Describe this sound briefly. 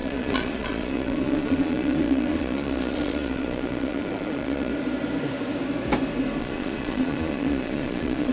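Steady hum of a microwave oven running while it defrosts frozen corn kernels, with a few light clicks and knocks of kitchen utensils scattered through it.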